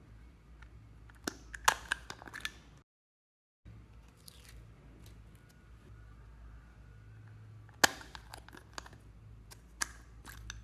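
Small plastic food-storage containers handled and their clip-on lids worked open: sharp plastic clicks and crackles in two clusters, about one and a half seconds in and again near the end.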